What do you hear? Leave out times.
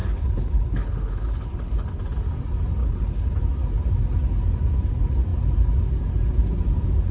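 Steady low rumble of a car's tyre and engine noise heard from inside the moving car, with a faint thin steady whine throughout and the sound of passing traffic.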